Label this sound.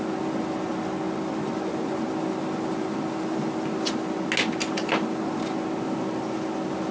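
pencils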